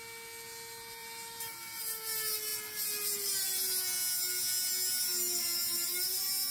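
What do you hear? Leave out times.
Handheld rotary tool with an abrasive cut-off wheel cutting through the steel end of a hair shear blade: a steady high motor whine that dips and recovers as the wheel is pressed into the metal.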